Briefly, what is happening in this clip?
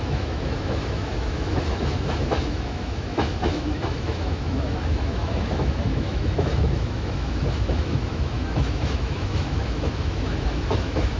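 Passenger train running at speed, heard from on board: a steady rumble of wheels on rails with clickety-clack over the rail joints.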